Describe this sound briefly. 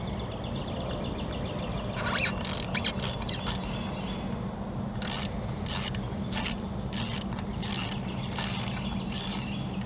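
Hand socket ratchet clicking in several runs of quick clicks as it backs out the valve cover bolts on a Chevy 3.1L V6, over a steady low hum.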